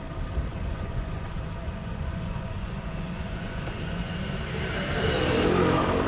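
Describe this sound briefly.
Steady rumbling wind noise on a camera microphone carried on a moving road bicycle.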